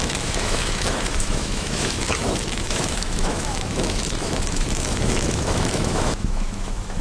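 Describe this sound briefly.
Hot coals crackling and hissing under whole lamb carcasses roasting over them, with scattered sharp pops.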